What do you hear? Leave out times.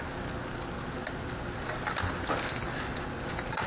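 Irregular sharp clicks and taps of plastic and metal as a handheld multimeter, its test leads and wiring connectors are handled, about six in all.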